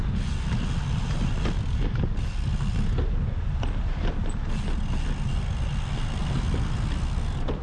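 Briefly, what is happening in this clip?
Steady wind rumble on the microphone and tyre noise from a cyclocross bike being ridden over rough ground, with scattered short knocks and rattles from the bike.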